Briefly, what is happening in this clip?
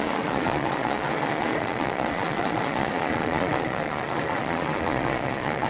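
Stirling engine running inside a gas heater's enclosure: a loud, steady mechanical clatter with a faint steady whine over it.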